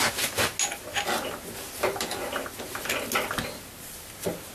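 Steel bushing being fitted and clamped in a three-jaw chuck: irregular metallic clinks, knocks and rattles of the part against the jaws and the chuck key working.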